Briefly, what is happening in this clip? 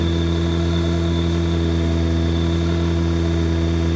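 Rotax 912iS fuel-injected four-cylinder aircraft engine in a Sonex running steadily with its propeller turning.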